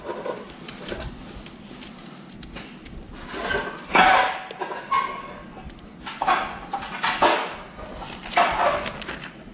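Plastic LEGO Technic pieces clicking and clattering as they are handled and pressed together, in a run of scattered sharp clicks.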